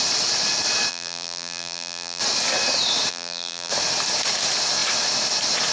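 Forest ambience: a steady high-pitched drone of insects, with two short falling calls about two and a half to three and a half seconds in and scattered light clicks.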